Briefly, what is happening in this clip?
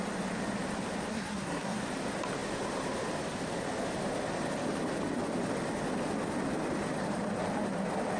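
Steady rumbling background noise.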